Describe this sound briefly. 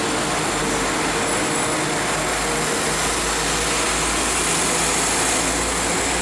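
Class 172 Turbostar diesel multiple unit pulling away from the platform and picking up speed, its diesel engines running loud under load with a deep rumble.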